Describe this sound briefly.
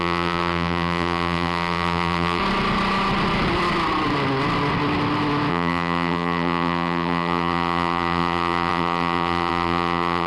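Rotax Max 125cc single-cylinder two-stroke kart engine running hard on a lap, heard close up from the kart. Its pitch climbs steadily on the straights and drops back each time the driver lifts for a corner, several times over.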